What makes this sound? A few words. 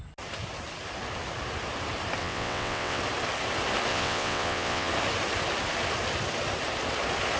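water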